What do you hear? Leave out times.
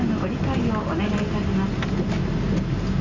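Steady low hum inside a Boeing 777-200 airliner cabin during pushback, with indistinct voices talking over it.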